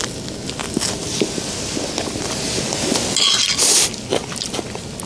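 Biting into a crusty baguette sandwich (jambon-beurre): a loud crunch through the crust about three and a half seconds in, with a shorter one just before it, and small clicks and rustles around them.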